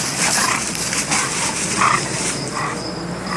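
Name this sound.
dogs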